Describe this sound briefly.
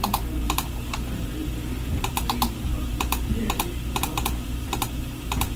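Computer keyboard keys clicking faintly in short, irregular clusters of two or three, as names are copied and pasted into a spreadsheet.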